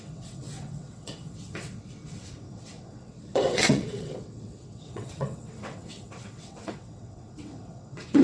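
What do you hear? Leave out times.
Light knocks and clicks of kitchen items being handled and moved about.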